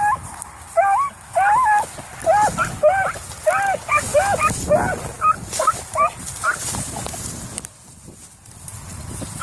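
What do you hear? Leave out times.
Beagles baying as they run a trail.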